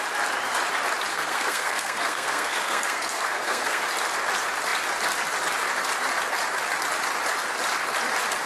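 Audience applause: a steady, dense clapping of many hands that holds an even level throughout.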